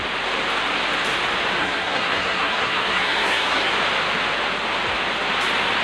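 Heavy typhoon rain: a loud, steady rush of noise that eases slightly near the end.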